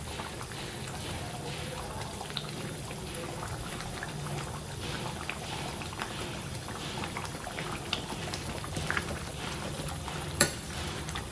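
Chicken curry gravy simmering in a pot, bubbling with many small pops. A single sharp click comes near the end.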